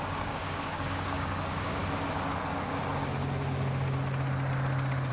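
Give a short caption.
Steady engine noise with a low, even hum, from a helicopter crane working over a construction site together with nearby road traffic and machinery.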